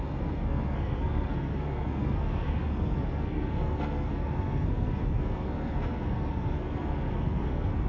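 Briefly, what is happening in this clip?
Car driving at a steady speed heard from inside the cabin: a low, even rumble of engine and road noise with no change throughout.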